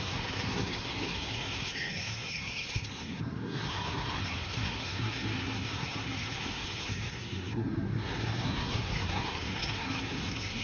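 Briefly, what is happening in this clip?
Vacuum cleaner running steadily while its hose sucks up strings of bead garland, the beads rattling and clinking against the glass cups and through the nozzle.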